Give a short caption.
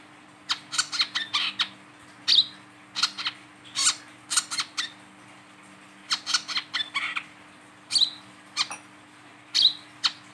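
Male brown-throated sunbird calling while held on a finger: sharp, high chips and squeaky chatter in quick irregular clusters, over a faint low steady hum.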